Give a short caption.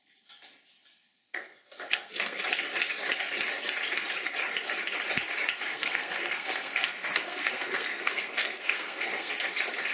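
Audience applauding.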